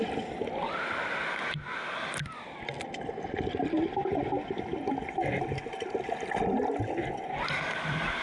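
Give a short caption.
Water rushing and gurgling, with sharp knocks and splashes now and then.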